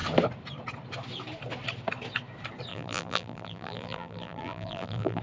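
Chickens clucking in short, broken calls, with two loud knocks near the start over a steady low hum.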